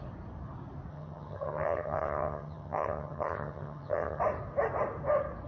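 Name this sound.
dog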